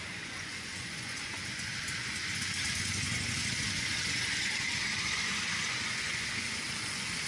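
A line of motorcycles riding past one after another, their engines running. The sound grows louder about two and a half seconds in as one bike passes close, then eases slightly.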